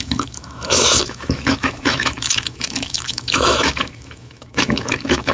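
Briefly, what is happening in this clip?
Close-miked chewing of wet, juicy food: moist mouth clicks, smacks and squelches.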